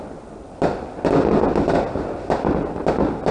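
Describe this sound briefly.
Firecrackers going off in dense, rapid volleys of sharp cracks, swelling and easing in waves.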